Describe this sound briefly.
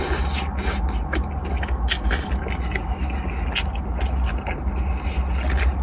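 Close-up chewing and mouth sounds of a man eating loaded fries, with scattered small clicks from a plastic fork and food box, over a steady low hum.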